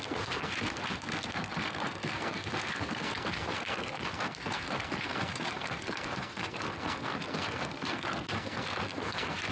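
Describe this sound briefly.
Steady, dense crackling patter like heavy rain.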